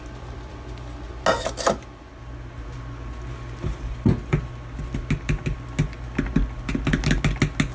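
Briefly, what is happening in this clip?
Cake batter being stirred by hand in a mixing bowl. A couple of knocks and a clatter come first.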